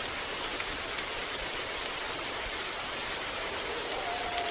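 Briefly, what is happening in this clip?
A steady, crackly hiss like falling rain.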